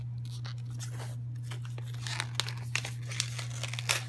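Wrapping paper around a book being handled and torn open: crinkling and rustling, with sharper crackles and tears growing more frequent in the second half. A steady low hum runs underneath.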